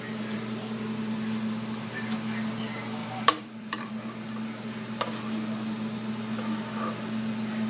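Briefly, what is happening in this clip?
Bacon frying in a pan of hot rendered fat, crackling with scattered sharp pops over a steady low hum.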